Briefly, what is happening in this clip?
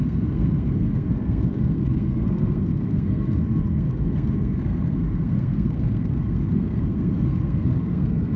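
Steady engine and rolling rumble heard from inside the cabin of a Boeing 737-800 moving along the ground, its CFM56 jet engines running with a faint steady whine above the low rumble.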